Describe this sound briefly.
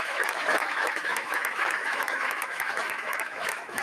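A school concert band's last chord cuts off and rings away in the gymnasium. After a brief hush, the audience starts applauding, and the clapping goes on steadily.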